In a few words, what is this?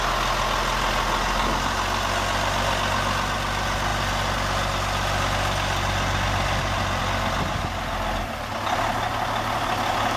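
diesel engine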